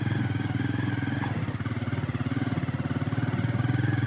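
Motorcycle engine running steadily under way, a fast even pulse with a faint steady whine above it.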